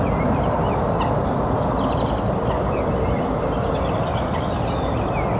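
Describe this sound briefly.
Many small birds chirping and singing in scattered short calls over a steady low background rumble.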